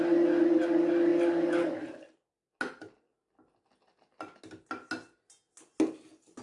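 Hand-held immersion blender running steadily in a glass pitcher of beetroot and watermelon juice, switched off about two seconds in and winding down. Then a series of short sharp knocks and clinks as the wet blender is lifted out and put aside.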